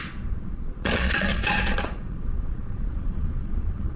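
Stainless steel nuts clinking against each other inside a slip ring cover as a hand rummages through them to draw one out: a quick run of sharp metallic clinks about a second in, lasting about a second.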